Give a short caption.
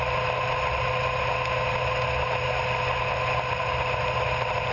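Honda CBR1000RR Fireblade's inline-four engine running at a steady cruising speed, mixed with wind and road noise. The drone holds one unchanging pitch throughout.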